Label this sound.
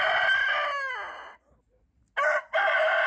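rooster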